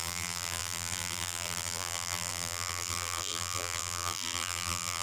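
Sliced green chilies frying in hot oil in a wok, a steady sizzle over a low constant hum. A few sharp clicks come in the second half.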